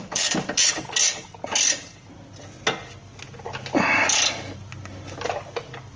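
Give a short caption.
Hand ratchet clicking rapidly as it tightens a sway bar end link nut.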